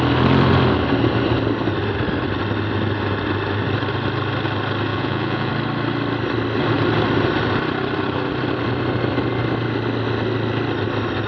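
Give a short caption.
KTM 990 Adventure's V-twin engine running steadily on a gravel road, heard close from the bike with wind and tyre noise; its pitch shifts a few times as the bike slows down.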